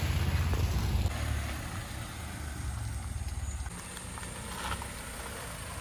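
Volkswagen Polo hatchback driving slowly on a narrow road, its engine and tyres giving a low rumble that is strongest in the first second or so and then eases to a softer rumble.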